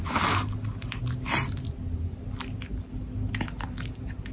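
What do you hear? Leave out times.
A Boston Terrier puppy chewing and mouthing a cloth towel: irregular short scratchy crunching noises.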